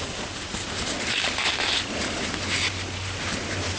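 Soft rustling of wool yarn being drawn through crocheted fabric with a yarn needle as the piece is handled, loudest about one and a half seconds in.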